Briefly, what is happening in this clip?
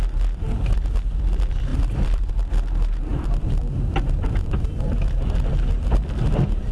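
Loud low rumble and wind buffeting on a car's dashcam microphone as the car slides off a snowy road into a snow-covered field, with several sharp knocks from the car body as it bounces through the snow.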